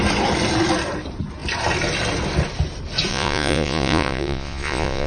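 Goat's milk squirting from a hand-milked teat into a metal bucket, a steady hissing spray broken by short pauses about every second and a half. A dull knock sounds just after the start.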